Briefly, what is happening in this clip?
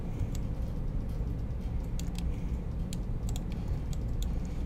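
Computer keyboard and mouse clicking: scattered, irregular short clicks as keys and buttons are pressed, over a steady low hum.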